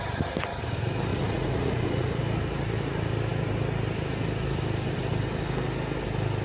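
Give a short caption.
Small motorcycle engines running at low speed along a bumpy track, their hum rising and falling in steps.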